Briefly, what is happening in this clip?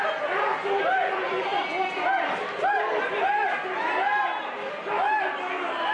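Wrestling crowd shouting and chattering, many voices over one another at once.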